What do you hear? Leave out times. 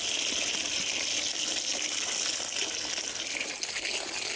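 Water pouring and splashing steadily, with a few light knocks and clinks.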